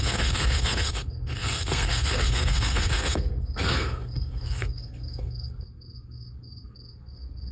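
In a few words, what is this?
rubbing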